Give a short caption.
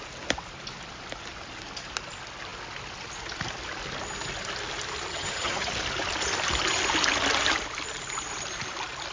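Waterfall cascades spilling over rock into pools.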